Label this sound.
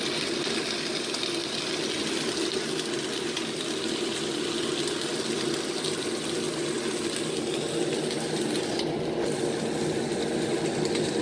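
motor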